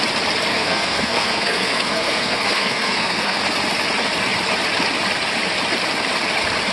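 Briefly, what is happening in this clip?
A small waterfall spilling over boulders: a steady, unbroken rush of water.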